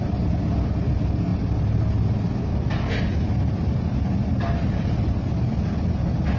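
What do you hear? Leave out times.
A steady, loud, low background rumble.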